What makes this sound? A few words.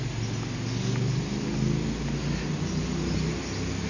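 vehicle engine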